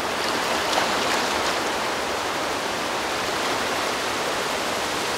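Gentle lagoon waves lapping in a steady soft wash, with a slightly louder splash about a second in.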